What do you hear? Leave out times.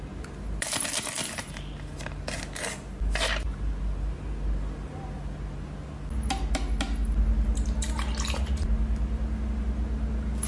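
Clicks and rustles of a clear plastic mouthpiece being handled and fitted into the mouth, in several short groups, over a steady low hum.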